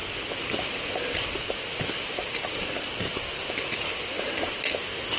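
Footsteps and trekking-pole tips clicking on a rocky trail, with one sharp click about five seconds in and a lighter one just after, over a steady hiss.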